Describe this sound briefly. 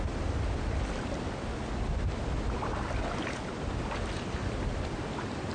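Steady hiss of open water with a few short, light splashes here and there as a hooked fish works at the surface on the line.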